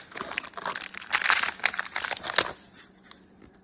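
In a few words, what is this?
wrapper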